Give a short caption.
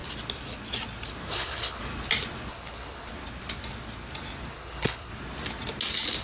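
Scattered light clicks and clinks of small paperclip-wire chainmail rings shifting as a chainmail piece is handled on a workbench.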